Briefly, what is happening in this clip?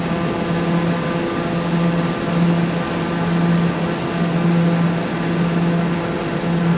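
Steady machine drone at a constant low pitch with even overtones, the level wavering slightly but never stopping.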